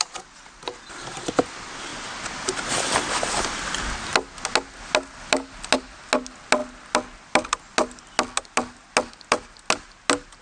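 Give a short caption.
An axe chopping into a fresh ash log.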